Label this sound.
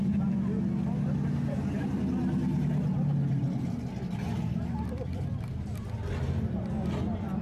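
car engine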